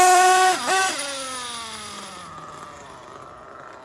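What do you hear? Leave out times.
Small nitro engine of a Losi 8ight-T RC truggy revving in repeated bursts: the pitch rises, holds and falls back to a quieter idle.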